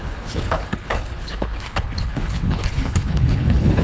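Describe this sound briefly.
Running shoes slapping the pavement in quick steps as a runner sets off.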